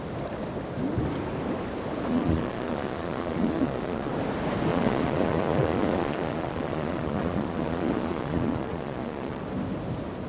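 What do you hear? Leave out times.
A powerboat's engines drone at a steady pitch.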